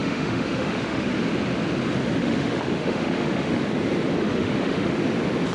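Steady rush of flowing creek water.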